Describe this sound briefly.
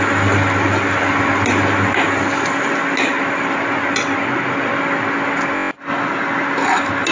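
Metal spatula stirring a thick onion-and-egg curry in a nonstick kadai, scraping and clicking against the pan at irregular intervals, about a dozen times, over a steady hum.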